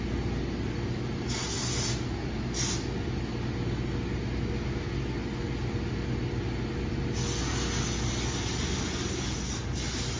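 Hand-held high-pressure spray wand hissing as water is sprayed onto a car, in bursts: briefly about one and a half seconds in, again a moment later, and a longer spray from about halfway to near the end. A steady low machine hum runs underneath.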